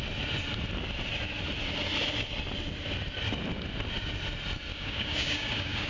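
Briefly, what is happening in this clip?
Double-stack intermodal freight train's well cars rolling past: a loud, steady rumble of steel wheels on rail, with scattered clacks and a steady high ring above it.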